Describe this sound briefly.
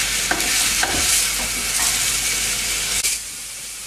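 Grated carrot, onion and beetroot frying in oil in a non-stick frying pan, sizzling as a wooden spatula stirs them, with a few sharp knocks.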